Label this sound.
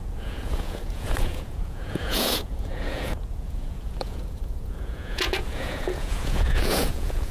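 golf club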